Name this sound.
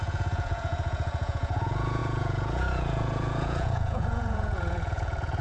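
dirt bike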